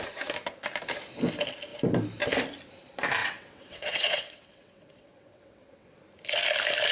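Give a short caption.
Clicks and knocks of a glass beer bottle and a paper cup being handled.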